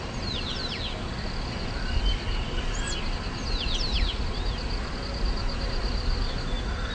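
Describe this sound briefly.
Rural outdoor ambience.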